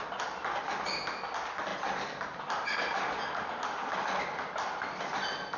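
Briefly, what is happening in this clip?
Ping-pong balls fed by a table tennis robot, struck with a racket and bouncing on the table: a quick, steady run of sharp clicks from a continuous practice rally.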